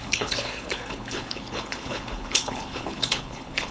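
Eating rice, dal and chicken curry by hand from metal plates: fingers mixing and scooping the rice, with chewing and mouth smacks, heard as a run of short, irregular clicks and smacks.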